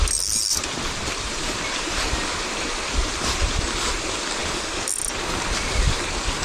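River water flowing steadily, with two brief high hissing sounds, one about half a second in and one about five seconds in.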